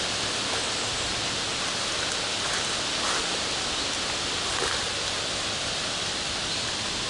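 Steady outdoor background hiss, likely a light breeze in the trees, with a few faint soft clicks.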